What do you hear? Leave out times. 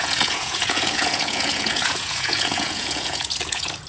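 Tap water pouring into a metal pot of spinach and turi flowers while a hand swishes the greens to wash them.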